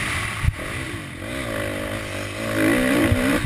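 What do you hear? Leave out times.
Motocross dirt bike engine revving hard and backing off again and again as it is ridden round a dirt track, heard from a helmet-mounted camera with wind rushing past the microphone. A few sharp knocks cut in.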